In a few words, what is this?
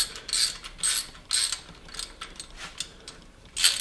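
ratchet wrench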